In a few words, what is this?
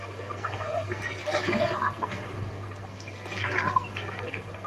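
stirring pot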